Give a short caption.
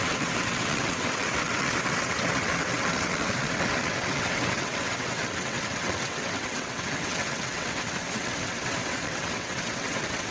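Hailstorm: heavy rain and hail pelting down hard and without a break, a loud, dense hiss of stones and drops striking the street, roofs and parked cars.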